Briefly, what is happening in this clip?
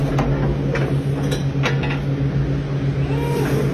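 Electric reach truck's hydraulic pump motor running steadily while the mast lifts a pallet, a constant hum, with a few sharp clicks.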